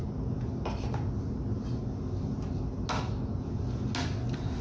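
A few short, sharp clicks and taps over a steady low hum, the two clearest about three and four seconds in.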